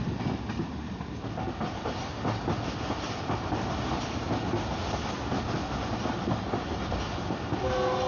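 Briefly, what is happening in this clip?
Passenger train running, heard from inside a coach: the steady noise of the wheels on the track.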